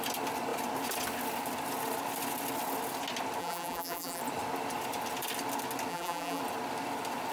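Light handling noises of a leather bridle being wiped with a towel and of hands in a bowl of water: scattered small clicks and rustles over a steady faint hum.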